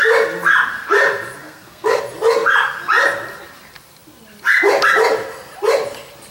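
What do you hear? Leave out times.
Small terrier barking.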